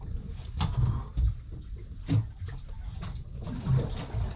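A few sharp clicks and knocks of gear being handled on a boat's deck, over a low, uneven rumble of wind and water.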